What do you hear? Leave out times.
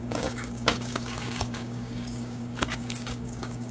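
Tarot cards being shuffled and laid out: scattered light clicks and snaps over a steady low electrical hum.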